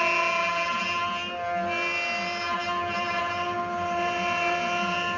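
Spindle of a wood CNC router running with its end mill cutting into a wood sheet: a steady whine with several tones. The highest tones fade briefly about a second in.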